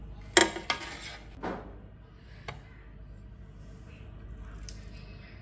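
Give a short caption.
Crockery and cutlery clattering as food is served.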